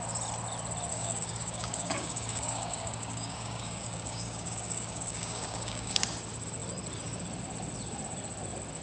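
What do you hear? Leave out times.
Insects trilling steadily at a high pitch over a low steady hum, with faint short chirps scattered through.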